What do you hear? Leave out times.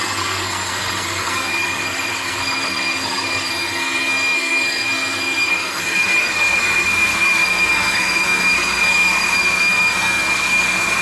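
Vacuum cleaner running steadily with a high whine and rushing air, pulling suction through a Lego four-cylinder rotary valve vacuum engine.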